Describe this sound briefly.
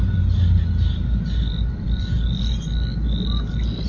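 Outdoor animal calls.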